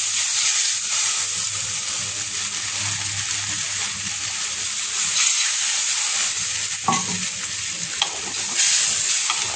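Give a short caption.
Yam pieces sizzling in hot spiced oil in a metal karahi as water is added.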